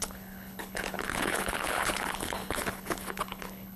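Candy packaging crinkling as pieces are taken out: one sharp click, then a dense run of crackles lasting about two seconds.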